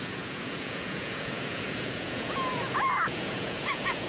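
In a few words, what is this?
surf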